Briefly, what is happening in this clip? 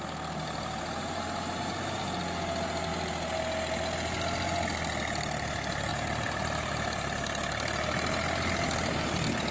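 Deutz-Fahr tractor's diesel engine running steadily under load as it pulls a rotary tiller through wet mud.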